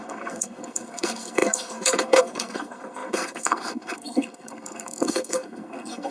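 Hands handling jute twine against a burlap-covered box: irregular scratchy rustling with small clicks, the sharpest click about two seconds in.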